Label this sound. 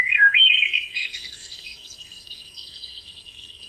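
birds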